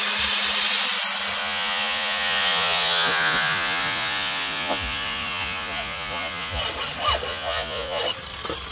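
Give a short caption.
Hikata angle grinder running steadily with a loud hiss as the edge of a steel meat cleaver is ground against its disc.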